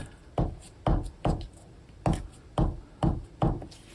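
Glue stick pressed and dabbed onto a small paper strip lying on a sheet over the table: about eight soft, short taps, irregularly spaced, some in quick pairs.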